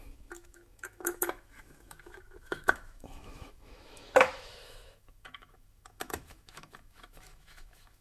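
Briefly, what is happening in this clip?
Irregular metal clinks, scrapes and knocks of brass wall-elbow fittings being fitted onto their metal mounting plates by hand.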